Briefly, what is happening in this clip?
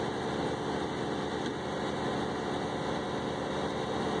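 Packer Industries wood grinder running steadily with its engine going.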